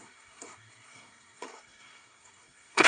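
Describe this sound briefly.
Wooden spatula stirring and scraping chopped banana flower and onion around a nonstick kadai, in scattered short scrapes over a faint sizzle of frying.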